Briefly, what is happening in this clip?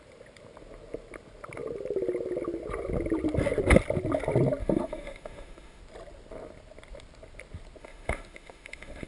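Muffled underwater water noise picked up by a submerged camera: water gurgling and bubbling, with irregular knocks and thumps against the camera.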